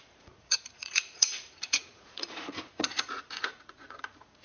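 Irregular metal clicks and clinks of pliers gripping and working at a stuck part on a T10 four-speed transmission's extension housing.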